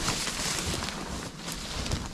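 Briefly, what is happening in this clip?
Footsteps through dry leaves and low brush, with rustling and sharp snaps of twigs and stems brushing past.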